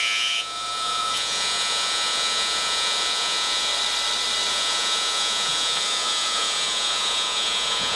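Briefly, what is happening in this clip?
A CNC milling machine's spindle runs a small 2.5 mm drill with a steady high-pitched whine.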